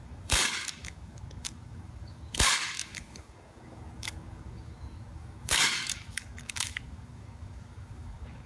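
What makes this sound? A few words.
BB gun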